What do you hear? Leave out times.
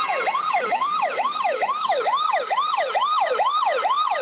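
Emergency-vehicle siren in a fast yelp.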